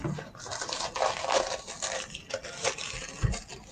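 Plastic shrink-wrap being torn and pulled off a packaged game pack: a faint, irregular run of crinkling, crackling tears.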